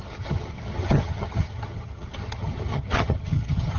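Nylon stuff sack of tent poles being handled and opened on a wooden table: fabric rustling and scraping, with one sharp knock about a second in.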